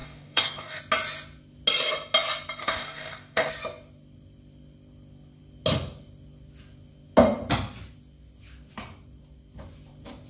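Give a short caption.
Metal spoon and stainless-steel pots and mesh strainer clinking, scraping and knocking together in irregular clusters, as wet ground sprouted-wheat mash is poured and pressed through the strainer to draw off its sweet juice for samanak.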